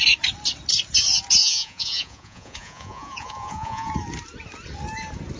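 A crowded troop of macaques giving many short, arching coo-like calls over one another while feeding, with several loud harsh bursts in the first two seconds.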